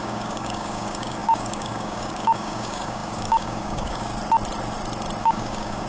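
Film-leader countdown beeps: a short, high beep about once a second, five in all, over a steady hiss with faint crackle.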